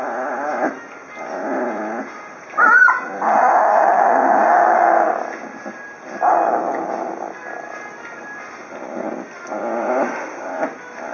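Young Magyar vizsla puppies growling and whining while they tussle with their mother, in several short bouts. There is a sharp cry about two and a half seconds in, followed by the loudest sound, a long drawn-out whine lasting about two seconds.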